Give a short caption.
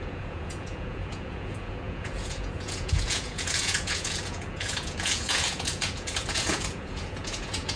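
Foil trading-card pack wrapper being handled and torn open.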